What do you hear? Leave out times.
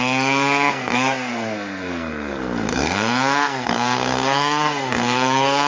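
STIHL chainsaw ripping lengthwise along an old palm log.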